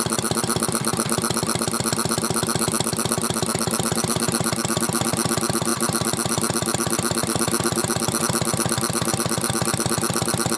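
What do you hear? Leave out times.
A Kubota AN single-cylinder kerosene stationary engine is started by spinning its flywheel by hand. It catches with loud, uneven beats.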